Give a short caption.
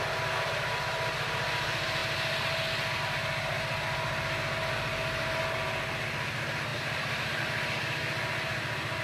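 Diesel freight locomotives running past under power: a steady low engine drone with a high, even whine on top and the rumble of the train on the rails.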